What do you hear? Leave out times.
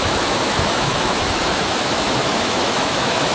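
Small snowmelt mountain stream and cascade rushing steadily over rocks.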